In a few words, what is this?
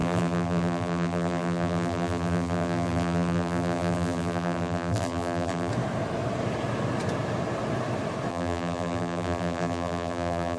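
car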